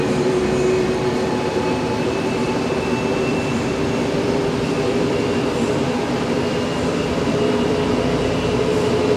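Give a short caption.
MAHA chassis dynamometer rollers being spun up by the dyno's drive motor for a coastdown calibration, with no vehicle on them.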